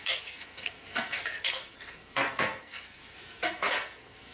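Small bottles clinking and knocking against each other and the cabinet shelf as they are picked up and set down, in a series of separate sharp clinks, the loudest pair a little past halfway.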